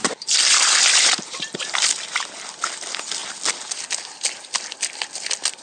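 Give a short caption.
Hand work in soil: a run of quick knocks and scrapes of a tool or hands working dirt and wet mud.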